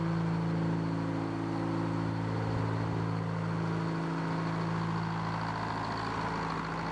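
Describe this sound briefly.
Sawmill's engine idling steadily with a faint high whine.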